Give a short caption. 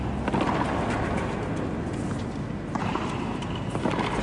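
Tennis rally on a hard court.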